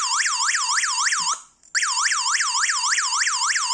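Built-in siren of a Digoo HAMB PG-107 alarm base sounding a loud, fast warbling wail, about five sweeps a second. It is the panic alarm set off by the SOS button on the key-fob remote. It breaks off briefly about one and a half seconds in, resumes, and stops at the end.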